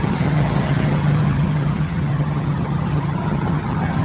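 Street traffic noise: a motor vehicle engine running steadily, a low hum over a general roadway rumble.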